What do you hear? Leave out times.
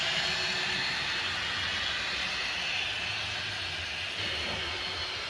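H0 scale model trains running past.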